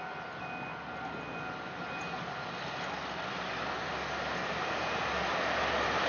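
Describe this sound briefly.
Freight train hauled by an EMD G12 diesel-electric locomotive approaching and passing close by.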